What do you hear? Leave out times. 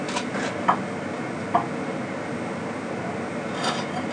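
Light clicks and taps from small objects being handled on a workbench.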